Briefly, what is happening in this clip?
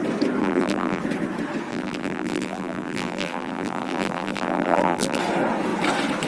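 Indistinct chatter of several people's voices in the open air, with a few faint clicks.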